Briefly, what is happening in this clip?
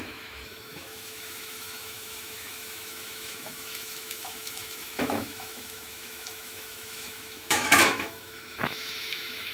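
A frying pan of grated zucchini batter on a gas burner with a steady low sizzle.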